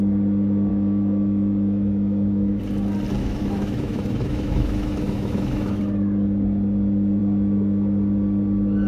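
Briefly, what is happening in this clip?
Industrial lockstitch sewing machine.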